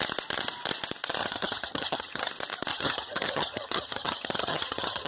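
Ground fireworks going off in a rapid, irregular string of sharp pops and cracks, many a second, without a break.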